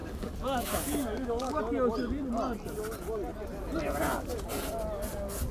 Benkovac, Benkovački sajam, Kroatien - living animals
The section of fowl, rabbits and dogs on the trade fair. Beside the sound of chicken, ducks, goose and songbirds you hear the strapping of adhesive tape, with which the cardboxes are closed, when an animal has been sold.
Croatia, 10 October 2013